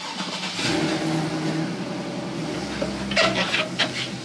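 Knocks of a heavy compressor being shifted into place inside a condensing unit, the loudest sharp knock about three and a half seconds in and a smaller one near the end. Under them runs a steady low hum.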